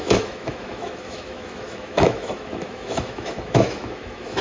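Plastic reptile tub and its snap-on lid being handled and set in place, giving about six hard plastic knocks and clicks, the loudest a little under a second before the end.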